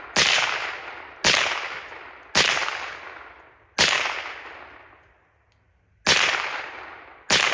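Six shots from a Remington Nylon 66 semi-automatic .22 LR rifle, fired roughly a second apart with a longer pause after the fourth, each followed by a long fading echo.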